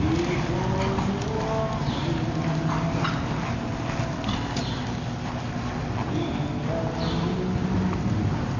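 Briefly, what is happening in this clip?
Hoofbeats of a horse galloping and turning around barrels on arena dirt, an irregular run of soft thuds.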